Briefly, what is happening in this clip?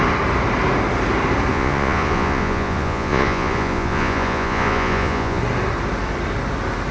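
Steady outdoor rushing noise of wind and distant city traffic during a tornado, even throughout with no single event standing out.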